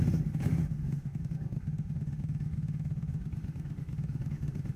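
ATV engine running steadily at a low, even pitch, with muddy water splashing and churning loudly during the first second.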